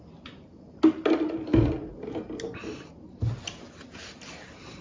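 Drinking from a large plastic water jug, with a couple of knocks about half a second in, then a paper napkin rustling and rubbing as mouth and hands are wiped.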